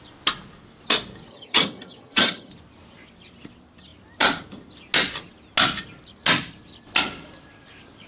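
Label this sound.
meat slapping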